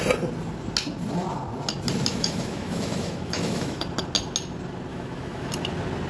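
Light metallic clicks and clinks, a dozen or so in small clusters, as steel planer blades and the blade clamp are handled and fitted into the cutter drum of an upturned electric hand planer. A steady low hum runs underneath.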